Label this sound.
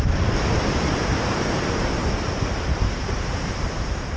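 waves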